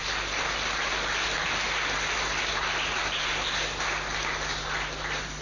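Audience applauding: a crackle of many hands clapping that swells at the start and dies away near the end.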